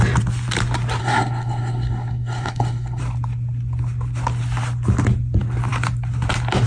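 Rustling and crinkling of a clear plastic folder, with scattered light clicks and taps, as a magnet sheet holding thin metal cutting dies is worked into the tight pocket. A steady low hum sits underneath.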